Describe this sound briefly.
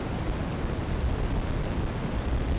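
Loud, steady hiss of static on the analog FPV video link's audio channel.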